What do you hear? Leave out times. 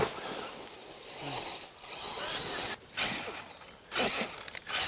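Electric RC monster truck's motor and gear drivetrain whining in short throttle bursts, stopping and starting several times as it crawls over branches.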